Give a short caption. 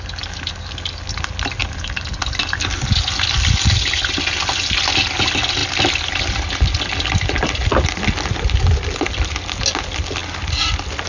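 Stew being stirred in a cast-iron cauldron over a wood fire: liquid sloshing and hissing as the spoon works through it, with scattered sharp clicks.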